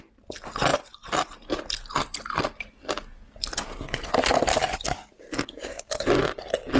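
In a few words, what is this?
ice chewing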